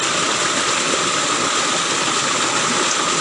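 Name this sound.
stream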